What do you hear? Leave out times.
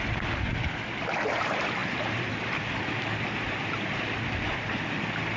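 Steady rush of flowing water in a trout hatchery raceway.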